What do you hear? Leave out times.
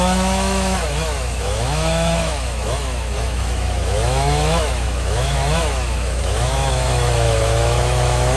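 Chainsaw cutting through a fallen pine trunk, its engine pitch dropping as the chain bogs in the cut and rising again as it revs back up, over and over.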